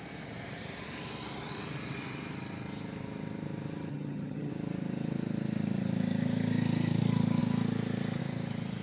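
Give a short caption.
Road traffic: a motor vehicle passing by.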